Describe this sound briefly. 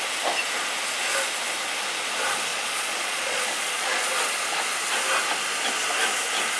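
Steam locomotive (LNER A4 Pacific 'Bittern') hissing steam steadily as it moves slowly.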